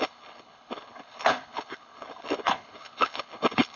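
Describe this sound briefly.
Jeep Wrangler JK's plastic front grille being pressed onto the front of the Jeep.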